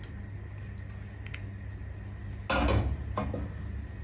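One loud clank of a kitchen utensil about two-thirds of the way in, with a short ring and a smaller click after it, over a steady low hum.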